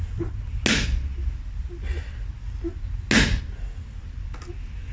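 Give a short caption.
Rusty club hammer striking a cast disc of Smooth-On Task 12 tooling resin set on a brick.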